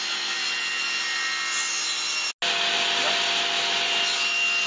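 Sliding table saw running steadily as it cuts through a wide softwood board. The sound drops out for an instant about halfway through.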